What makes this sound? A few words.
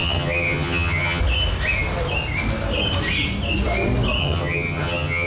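bird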